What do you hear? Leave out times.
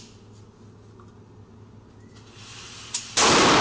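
Gunshots echoing in an indoor firing range.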